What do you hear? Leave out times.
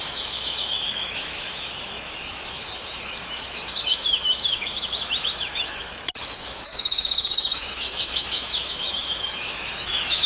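Chorus of several songbirds singing at once, overlapping phrases of rapid repeated high notes.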